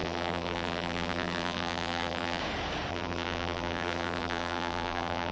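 Queensland Rail freight train's wagons rolling past close by: a loud, steady noise of steel wheels running on the rails.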